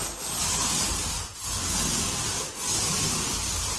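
Small paint roller rolling white paint onto a wall: a soft hissing rub in strokes of about a second, with brief breaks between strokes.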